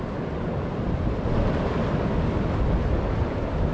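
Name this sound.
river water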